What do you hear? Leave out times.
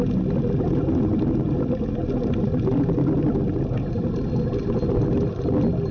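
Boat engine running steadily, a loud low rumble with a wavering drone.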